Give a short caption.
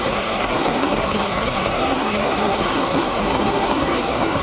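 Handheld gas torch burning with a steady, even hiss as its blue flame heats a pair of thermocouples.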